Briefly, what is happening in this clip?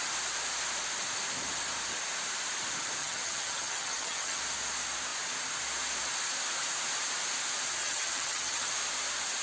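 Torrential rain and storm wind of a cyclone the locals call a tornado, making a steady, dense rushing hiss. Gusts buffet the microphone with a low rumble that comes and goes through roughly the first three-quarters.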